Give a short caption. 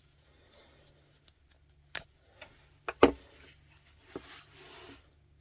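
A BabyBjörn One Air mesh baby carrier being handled.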